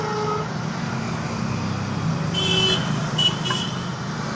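Road traffic running steadily, with vehicle horns sounding: one short honk at the start, then a higher-pitched horn twice, about two and a half and three and a half seconds in.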